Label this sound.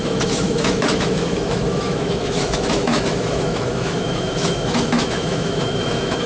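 packaging machine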